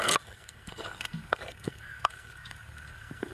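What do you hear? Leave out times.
Watery wheat slurry being poured from a bowl into a clay cooking pot of wheat porridge.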